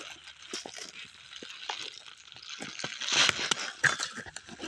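Rustling and crunching of dry grass, twigs and leaf litter underfoot, with scattered small cracks and a louder scuffle about three and a half seconds in.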